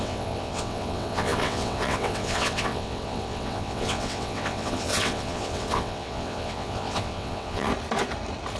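Irregular light clicks and knocks of kitchen utensils and dishes being handled. A few come close together early on, two fall singly in the middle, and a few more come near the end.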